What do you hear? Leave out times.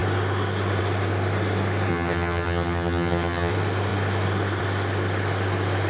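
Truck-mounted borewell drilling rig running steadily while drilling: a loud, even diesel drone with a strong low hum that does not change.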